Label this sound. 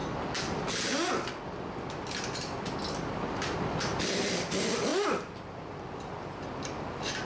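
ratchet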